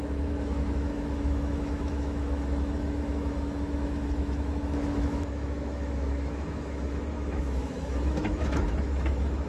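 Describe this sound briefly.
Excavator's diesel engine running steadily, a constant low rumble with a steady hum above it.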